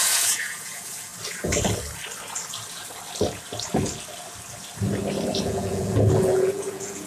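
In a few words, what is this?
water tap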